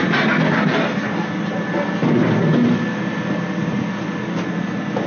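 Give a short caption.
Hydraulic stone-splitting press at work on sandstone.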